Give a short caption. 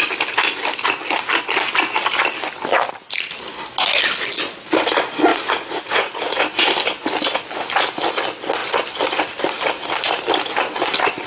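A person chewing a mouthful of food close to the microphone.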